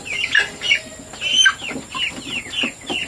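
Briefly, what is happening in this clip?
Young broiler chickens peeping and chirping.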